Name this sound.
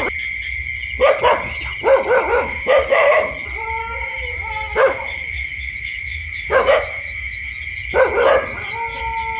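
animal calls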